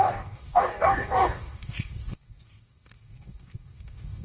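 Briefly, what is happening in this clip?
A dog barking.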